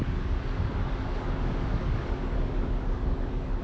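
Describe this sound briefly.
Low steady rumble of a car, heard from inside the cabin.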